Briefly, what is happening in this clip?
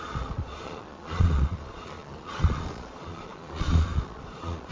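A man breathing hard through a set of push-ups.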